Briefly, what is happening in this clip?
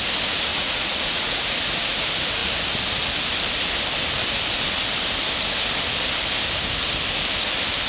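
Rushing river water: a steady, loud roar of whitewater rapids and water pouring over a low dam.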